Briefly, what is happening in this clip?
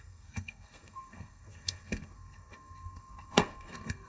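Light clicks and taps of a small all-metal model air compressor being handled by hand on a cutting mat, about half a dozen sharp ticks spread unevenly.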